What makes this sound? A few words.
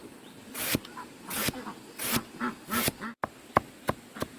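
knocking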